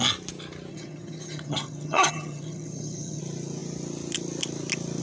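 Brindle dog barking: one bark right at the start and a single loud bark about one and a half seconds in, over a steady low hum.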